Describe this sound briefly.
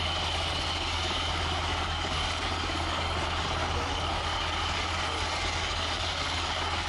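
NH90 (Hkp 14) twin-turbine military helicopter running on the ground with its main rotor turning.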